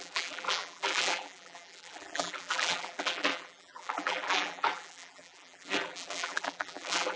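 Puppies scrabbling at and climbing on a cardboard box on a tiled floor: irregular bursts of rustling, scraping and knocking.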